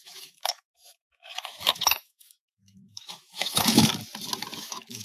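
Plastic driver bit set case and tools clattering in a cardboard box as they are handled and put away: a few sharp clicks, then a denser rattle of metal and plastic about three and a half seconds in.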